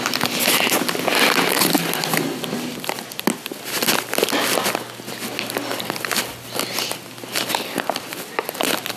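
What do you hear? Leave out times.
Close handling noise.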